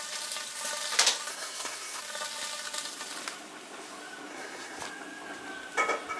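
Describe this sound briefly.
A big iron wok of stew cooking on a wood-fired stove.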